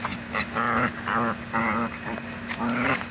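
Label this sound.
animal calls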